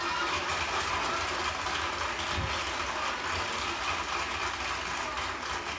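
Live audience laughing and applauding on a 1967 comedy record playing on a turntable, a dense steady patter that follows a punchline.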